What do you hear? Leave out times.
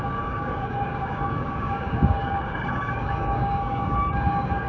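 Emergency-vehicle sirens sounding in the street below: steady high tones held throughout.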